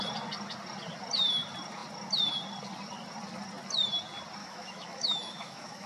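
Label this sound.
red-winged blackbird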